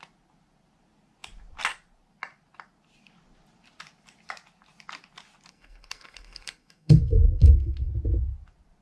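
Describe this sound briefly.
Small metallic clicks and scrapes of a screwdriver tip working the dogs and springs off the left side plate of a Penn International II 50T reel.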